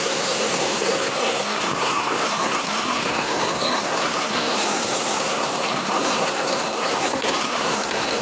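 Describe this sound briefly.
Automatic oil bottle filling and capping line running: a steady mechanical hiss and hum from the slat-chain conveyor and machinery.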